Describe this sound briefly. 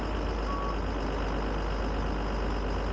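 Hypac double-drum road roller's engine running.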